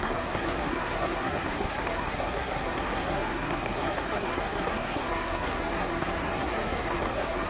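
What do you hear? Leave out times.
Diesel locomotive engine running steadily in the distance, its level not changing.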